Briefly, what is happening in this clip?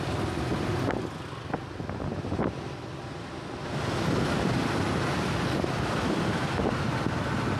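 Steady road noise of a motorbike ride in dense scooter traffic: wind buffeting the microphone over the low hum of motorbike engines.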